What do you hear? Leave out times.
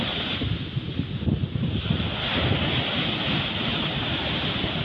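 Sea surf breaking and washing up a sandy beach in foam.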